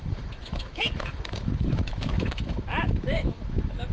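A horse's hoofbeats at canter through a grid of jumps: a run of dull thuds on the arena's sand surface, growing louder as the horse comes close past.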